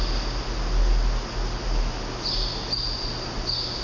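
A faint, high, steady insect trill, heard briefly at the start and then in two stretches of about a second from halfway on, over a low steady background rumble.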